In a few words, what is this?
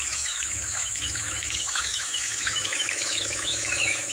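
water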